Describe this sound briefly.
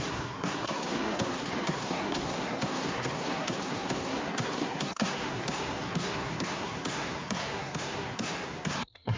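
Cobray Street Sweeper 12-gauge revolving-drum shotgun firing.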